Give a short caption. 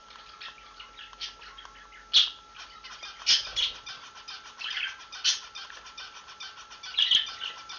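Pet cockatiels and a lovebird calling.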